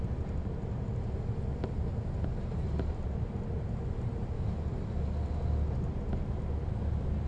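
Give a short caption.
Caterpillar C13 ACERT diesel engine of a NABI 40-foot transit bus running under way, heard from the rear seats inside the bus.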